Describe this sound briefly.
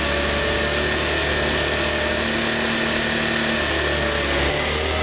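Moped engine running steadily under way, with a hiss of wind and road noise over it.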